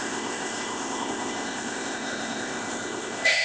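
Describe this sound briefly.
Shop vacuum running steadily on a dust-collection hose at the drill press: an even hiss with a low hum.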